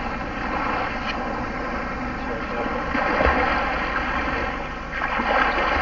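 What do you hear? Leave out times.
Ski boat's motor running steadily as the boat pulls away from the shore.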